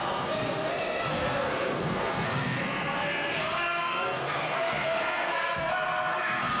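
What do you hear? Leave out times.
A basketball bouncing on a hardwood gym floor during a children's game, with overlapping shouts from players and spectators echoing in the large hall.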